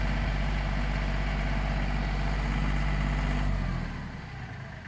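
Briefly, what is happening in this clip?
LS G3033H compact tractor's diesel engine running steadily under load.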